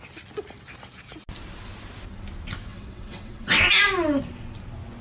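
A domestic cat's single loud, drawn-out meow about four seconds in, falling in pitch as it ends.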